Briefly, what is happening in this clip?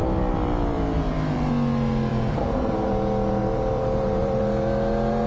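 Yamaha R1's crossplane inline-four through an aftermarket SC-Project exhaust, heard from the rider's position. The engine note climbs under acceleration and drops off again several times.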